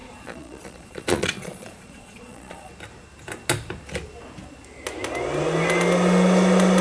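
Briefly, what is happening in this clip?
Clicks and knocks of alligator clips and wires being handled.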